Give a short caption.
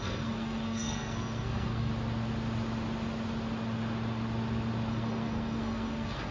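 PET preform injection moulding machine running with a 24-cavity mould closed.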